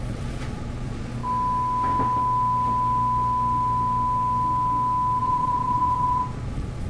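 Steady 1 kHz reference test tone of the kind that runs with colour bars, a single pure tone starting about one and a half seconds in and cutting off cleanly about five seconds later, over a faint low hum.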